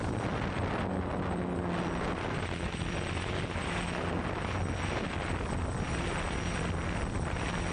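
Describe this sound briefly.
Camera drone's electric motors and propellers whirring up close, with a steady buzzing hum under a rushing hiss of prop wash.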